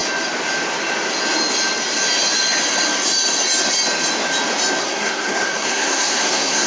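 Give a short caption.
Freight cars (covered hoppers and tank cars) rolling past at speed: a steady rumble and rattle of steel wheels over the rails.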